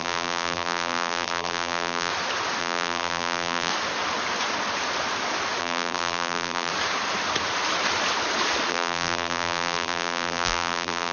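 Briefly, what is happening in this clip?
A rain-swollen bush stream running high, a loud steady rush of water.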